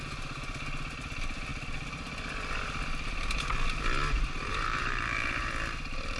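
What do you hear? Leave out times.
Dirt bike engine revving up and easing off repeatedly while riding single-track trail, with occasional sharp knocks.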